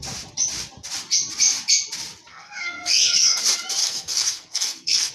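A hand broom sweeping dirt across a concrete floor in quick strokes, about three or four a second. About halfway through, a short, loud animal cry.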